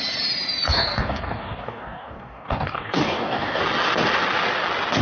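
Aerial fireworks bursting overhead: about six sharp bangs, with a hissing crackle from the burning stars between them. A thin whistle, falling slightly in pitch, fades out about a second in.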